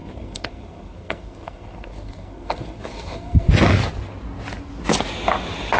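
A cardboard box handled on a table. Faint ticks at first, then a cluster of knocks and rustling about three and a half seconds in, and a run of clicks and scraping from about five seconds on as an inner box slides out of its sleeve.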